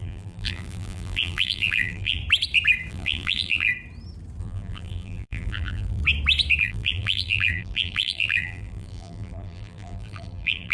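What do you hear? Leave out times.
Red-whiskered bulbul singing.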